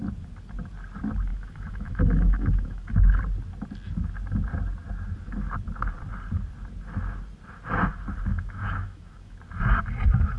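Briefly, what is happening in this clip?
Water sloshing against a plastic sit-on-top kayak's hull with an uneven low rumble, broken by several sharp knocks on the boat.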